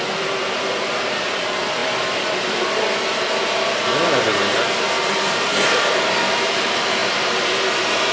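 Tesla coil running: a steady electrical buzz that grows slowly louder.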